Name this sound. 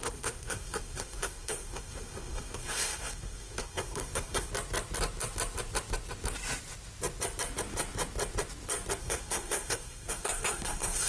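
pen nib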